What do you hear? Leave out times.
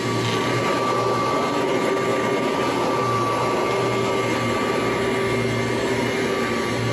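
Kirby Heritage upright vacuum cleaner running steadily while pushed over a rug, its motor holding a constant whine with a low hum beneath.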